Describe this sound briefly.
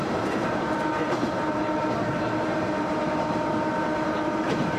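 Kanto Railway KiHa 350 diesel railcar under way, heard from inside its cab: a steady running noise of the diesel engine and the wheels clicking over the rails.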